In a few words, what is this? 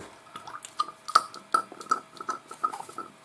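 object handling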